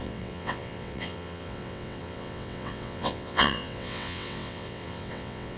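Metal spatula clinking and scraping against a steel wok while mushrooms in oyster sauce are stir-fried and sizzle. A few light clinks early, two sharper knocks a little past two and a half seconds in, the second the loudest with a short ring, then a brief rush of sizzling.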